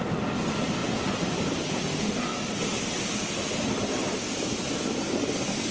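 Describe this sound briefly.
LMS Stanier Black Five 4-6-0 steam locomotive moving slowly with a coach, steam hissing loudly from its front end.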